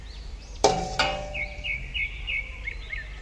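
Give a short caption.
A metal spoon scraping and clanking against a pot of hot oil as fried golden-brown onions are lifted out, with several sharp clanks.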